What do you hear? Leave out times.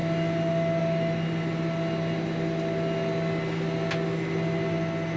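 Engine of a John Deere self-propelled forage harvester running steadily while the machine creeps backwards, heard from inside the cab as an even drone with a low hum and a higher steady tone.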